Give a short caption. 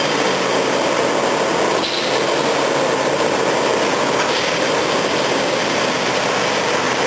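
Engine of a Plasser & Theurer track-maintenance machine running steadily.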